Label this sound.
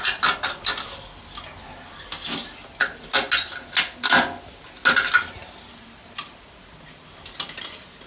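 wire tool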